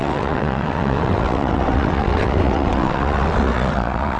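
Road traffic noise: a steady rumble and hiss of passing vehicles, easing slightly near the end.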